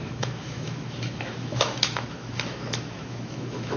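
A few scattered light clicks and taps at uneven intervals, over a steady low hum.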